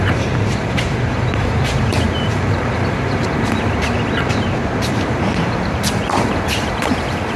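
Tennis ball struck by a racket on a backhand, a sharp crack about six seconds in that is the loudest sound, with a few fainter knocks of balls before and after it.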